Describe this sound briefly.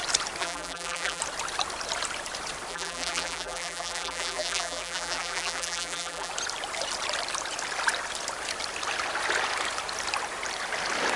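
River water lapping and trickling, dotted with many small splashes and drips, steady and soft.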